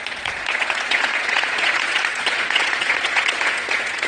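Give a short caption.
Audience applause in a hall.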